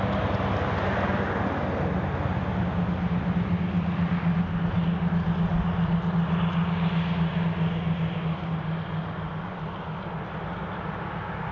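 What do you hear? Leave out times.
Scania R144G 460's straight-piped 14-litre V8 diesel running as the truck drives past and pulls away.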